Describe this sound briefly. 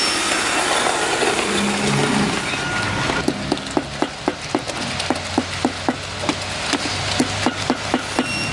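Powered roller screed running: its motor-driven tube spins as it is pulled over wet concrete, making a steady, high, hissing sound.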